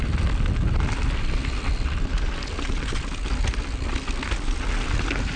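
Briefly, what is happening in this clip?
2018 Intense Carbine 29er mountain bike ridden along a rocky dirt trail, heard from a camera on the bike or rider.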